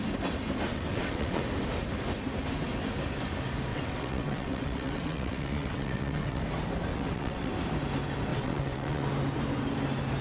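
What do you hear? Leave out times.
Union Pacific freight train's boxcars rolling past, a steady rumble of steel wheels running on the rails.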